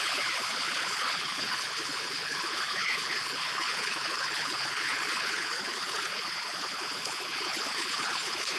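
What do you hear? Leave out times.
Steady outdoor hiss.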